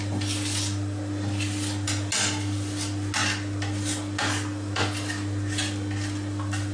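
Thin metal spatula clinking and scraping against a granite countertop and a metal scraper while melted chocolate is spread thin. There are half a dozen short, separate clicks, the sharpest about two seconds in, over a steady low hum.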